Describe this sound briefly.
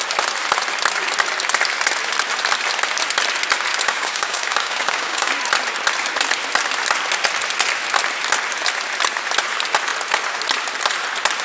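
Concert audience applauding after the final chord of an orchestral and choral work: dense, steady clapping, with a few short voices calling out over it.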